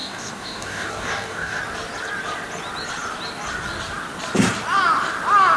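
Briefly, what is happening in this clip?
Birds chirping throughout.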